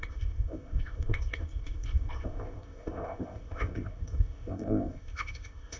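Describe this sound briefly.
Underwater ambience picked up by a submerged camera: scattered faint clicks and crackles over a low water rumble.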